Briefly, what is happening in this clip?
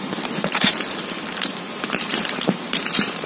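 Fingers crumbling cat pâté in a thin aluminium foil tray: soft, irregular crinkling and clicking of the foil as the meat is pressed and broken up.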